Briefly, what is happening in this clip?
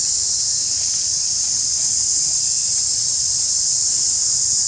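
Steady, high-pitched drone of a forest insect chorus.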